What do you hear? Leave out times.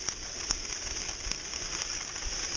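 Ground firework fountains spraying sparks.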